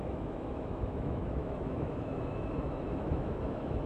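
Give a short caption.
Honda PCX 125 scooter under way: its single-cylinder engine runs steadily under heavy wind and road rumble, muffled by a pocket-worn, wind-shielded mic. The sound grows slowly louder.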